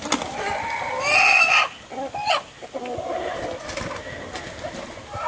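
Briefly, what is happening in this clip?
Farmyard fowl calling.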